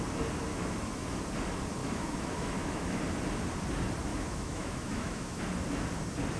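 Subway train running through the tunnel, a steady rumble of wheels on rail with a few faint clicks. It begins to fade right at the end.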